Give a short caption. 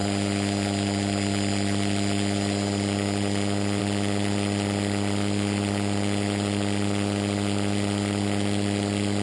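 Mini trike's engine and propeller running steadily at high power through the takeoff climb.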